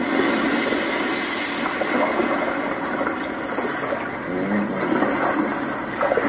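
Steady churning, bubbling water in a swimming pool, heard muffled as if from under the surface.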